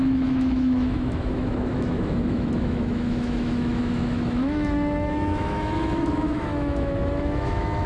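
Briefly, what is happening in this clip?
Motorcycle riding in traffic: the engine runs at a steady pitch under wind rush.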